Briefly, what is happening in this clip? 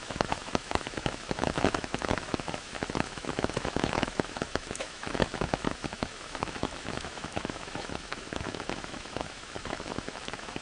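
Heavy rain falling through a forest, a steady dense patter of countless separate drops striking close by.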